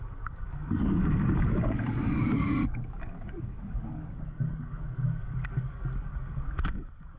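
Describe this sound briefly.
Scuba diver breathing underwater through a regulator.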